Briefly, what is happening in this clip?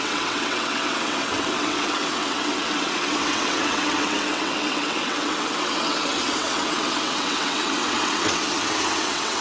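Xiaomi Mi Robot Vacuum Mop 2S robot vacuum running on a tiled floor: the steady hiss-like drone of its suction fan and brushes, with a few faint ticks.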